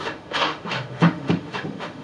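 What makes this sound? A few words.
axle bolt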